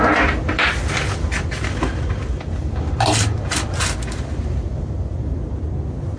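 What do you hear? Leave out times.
Multimeter test probes and leads being handled and set down, and a soft meter case rummaged through.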